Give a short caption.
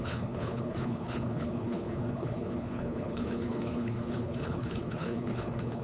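Light clicking and scraping of small laser-cut frame parts handled and pressed into place by hand, in three bursts of quick ticks, over a steady low hum.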